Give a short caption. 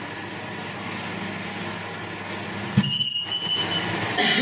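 Several electric fans running with a steady hum made of several fixed tones.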